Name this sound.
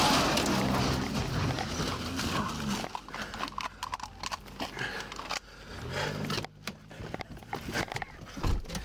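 car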